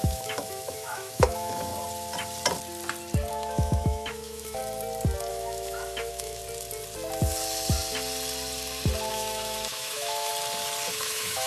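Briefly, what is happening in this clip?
Sliced white onion and garlic sizzling in oil in a nonstick frying pan, stirred with a spatula that clicks and scrapes against the pan.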